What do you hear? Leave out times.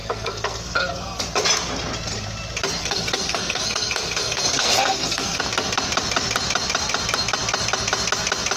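Excavator-mounted hydraulic breaker hammering a concrete wall in rapid, even blows over the excavator's running diesel engine.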